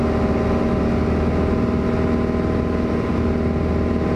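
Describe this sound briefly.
Piper Cherokee 180's four-cylinder Lycoming engine and propeller droning at a steady pitch in flight, heard from inside the cabin.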